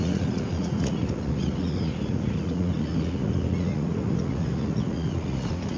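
Steady low hum of a boat engine idling, with many short, high bird calls over it.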